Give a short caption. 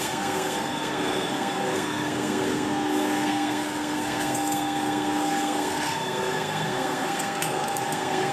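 A 14-roller automatic noodle-making machine running steadily: its motors and roller drive give a constant mechanical whine with several steady tones as the rollers sheet the dough and the cutter roller slices it into strands.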